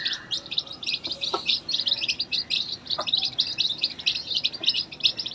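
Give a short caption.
Newly hatched chicks peeping continuously in a dense, rapid, high-pitched chorus. A dozen or so soft taps are scattered through it.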